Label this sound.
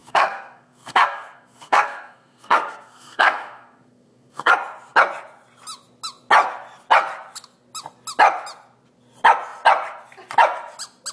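dog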